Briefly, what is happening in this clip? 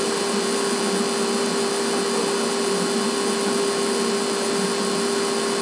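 Steady electrical hum of a few fixed tones over a faint hiss.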